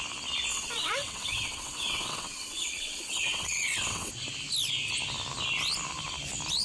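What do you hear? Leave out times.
Forest ambience.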